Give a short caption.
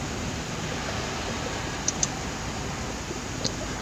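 Computer mouse clicking.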